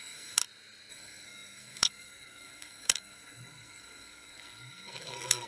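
Sharp clicks, four of them one to two seconds apart, over a steady hiss, heard through an underwater camera. The last click is the loudest and follows a brief rougher sound.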